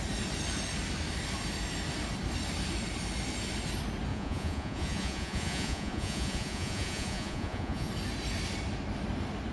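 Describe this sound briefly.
Freight train tank cars rolling past on curved track.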